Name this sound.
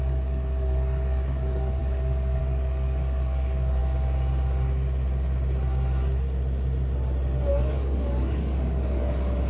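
skid steer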